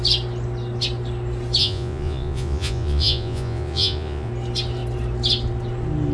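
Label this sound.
bird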